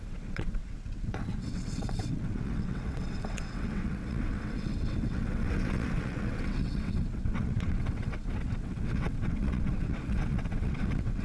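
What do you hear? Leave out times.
Wind buffeting an action camera's microphone, a steady low rumble.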